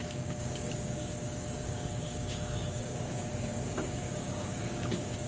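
A few faint clicks and small knocks from hands working a motorcycle tire onto a spoked rim, over a steady high-pitched drone in the background.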